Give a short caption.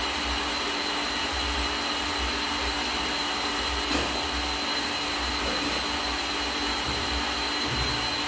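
Electric stand mixer running steadily, beating chocolate cake batter, a constant motor hum and whine. A few light knocks sound now and then.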